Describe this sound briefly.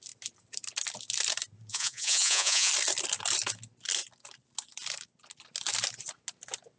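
Foil trading-card packs and their cardboard hobby box being torn open and handled: repeated bursts of crinkling and tearing.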